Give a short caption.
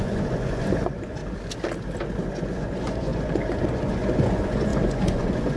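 Car driving slowly over a bumpy grass track, heard from inside the cabin: a steady low engine and tyre rumble with occasional knocks and rattles as it goes over bumps.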